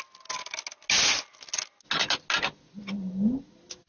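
Wood and tools handled at a workbench while a cut piece is tried for fit: a string of short knocks and clacks, with a louder scrape about a second in.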